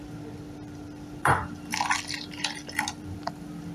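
Ground green chutney paste being emptied from a steel mixer-grinder jar into a steel bowl. A sharp knock about a second in, then a run of irregular wet splashing and dripping as the thick paste and liquid pour out.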